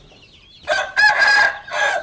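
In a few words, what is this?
rooster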